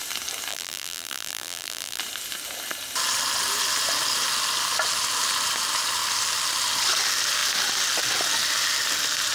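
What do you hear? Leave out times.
Pig's groin frying in oil in a square pan over wood embers: steady sizzling with small scattered pops.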